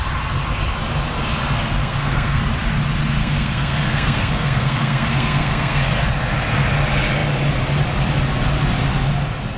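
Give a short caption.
Dassault Mirage 2000's single SNECMA M53 turbofan running as the jet taxis: a steady high whine over a loud rumble.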